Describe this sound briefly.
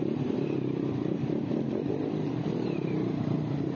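Honda Win 100 motorcycle's single-cylinder four-stroke engine running steadily while riding.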